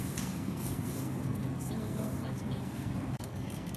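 Grocery store ambience: indistinct voices of other shoppers over a steady low hum, with a thin plastic produce bag crinkling in the first second or so.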